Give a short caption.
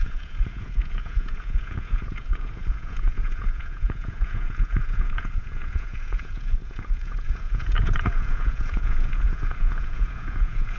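Mountain bike ridden along a dirt singletrack, heard from a handlebar camera: wind buffeting the microphone over the rumble and rattle of the bike on the rough trail.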